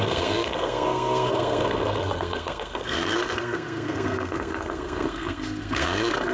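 Volkswagen Golf R's turbocharged four-cylinder engine revved in about four quick blips through an aftermarket Armytrix downpipe and valved cat-back exhaust, with sharp crackles and pops after some of the blips as the revs drop.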